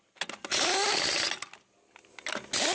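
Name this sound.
impact wrench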